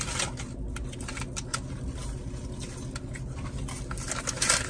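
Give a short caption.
Eating sounds: chewing and the clicks and rustle of a cardboard fast-food burger box being handled.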